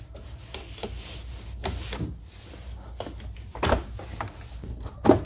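Hand tools clicking and knocking against car battery terminal clamps as they are undone. The knocks come irregularly, with the loudest about three and a half seconds in and again near the end.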